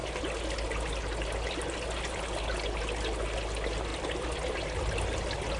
Stream Katschberg 4
Bubbling stream in Katschberg, Austria